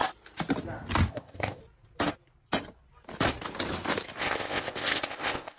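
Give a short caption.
A few sharp knocks and rustles as small cardboard boxes drop into a plastic-lined bin.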